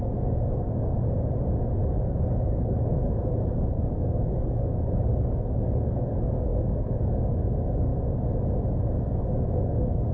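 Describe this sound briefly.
Steady drone of a loaded DAF XF 106 tractor unit cruising on the motorway, its 10.8-litre diesel engine and tyre and road noise heard from inside the cab.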